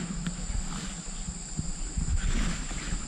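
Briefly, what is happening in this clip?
Ambience in a bamboo forest: a steady high-pitched insect drone with soft swells of rustling.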